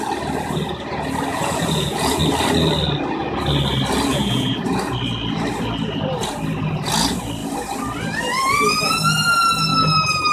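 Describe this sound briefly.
A tractor engine running.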